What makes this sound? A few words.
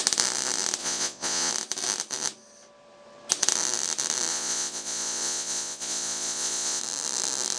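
welder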